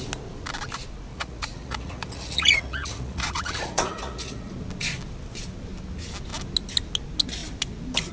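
Budgerigars chattering: a steady stream of short clicks and chirps, with brief warbled glides about two and a half and three and a half seconds in.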